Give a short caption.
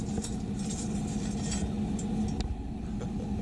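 A motor runs steadily with a low rumble and hum. Over it comes light scraping as coals and ash are raked beneath a steel wire-mesh grill.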